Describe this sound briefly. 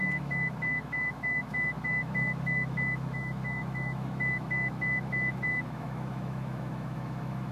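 Ferrari California T's retractable hardtop in operation: a steady low mechanical hum as the roof mechanism runs.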